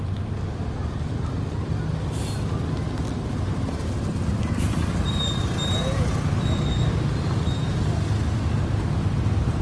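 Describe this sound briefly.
Coach bus engine running at low speed as it pulls slowly past, with several short hisses of air from its brakes.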